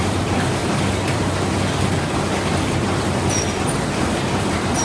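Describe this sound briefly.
Ham sausage machine running: a steady mechanical din over a low hum.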